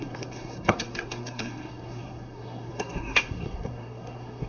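Steel knife and fork clinking and scraping against a glass plate while cutting a grilled pork steak, with short sharp clicks in two clusters, about a second in and again about three seconds in.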